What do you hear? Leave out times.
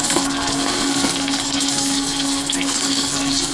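Stick (shielded metal arc) welding under water with a Vulcan 460-AP mild-steel electrode.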